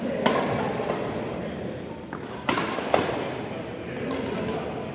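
Badminton rackets striking a shuttlecock during a rally: four sharp hits, one about half a second in, two close together near the middle, and one near the end. The hits echo around a large gym hall.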